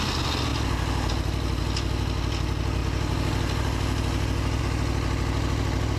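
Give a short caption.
Aprilia Tuono V4 1100 RR's 65° V4 engine, heard from the rider's seat, running at steady revs.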